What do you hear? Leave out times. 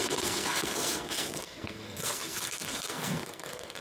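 Plastic wrapping crinkling and polystyrene foam packing rubbing and creaking as a boxed record player is handled and lifted out. A foam end cap is pulled off. The result is irregular rustles and clicks.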